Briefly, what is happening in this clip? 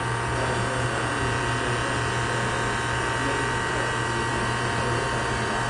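Benchtop servo drill press running with its chuck spinning free, giving a steady mechanical whine made of several constant tones.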